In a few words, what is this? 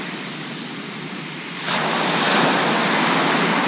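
surf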